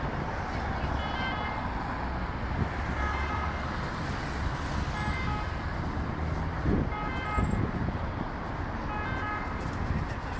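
Heavy road traffic on a busy roundabout: a steady rumble of car engines and tyres, with short horn-like toots now and then and one engine revving up about six and a half seconds in.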